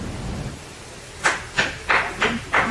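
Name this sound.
footsteps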